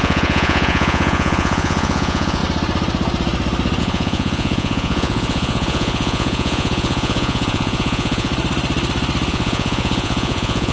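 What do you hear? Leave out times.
Woodland Mills HM126 bandsaw mill with its 14 hp gas engine running steadily as the band blade cuts along a Douglas fir cant.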